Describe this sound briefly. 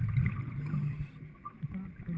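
Muffled low rumbling and bubbling from a diver's breathing and exhaust bubbles, heard underwater through a GoPro housing, coming in uneven surges.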